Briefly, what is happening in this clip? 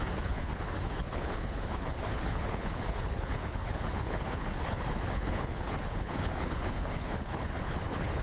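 Car cruising at a steady speed on an open road: a steady rush of engine, tyre and wind noise, heaviest in the low end.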